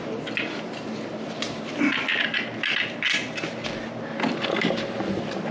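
Clicks and clatter of small hard parts and tools being handled and set down, in several short clusters.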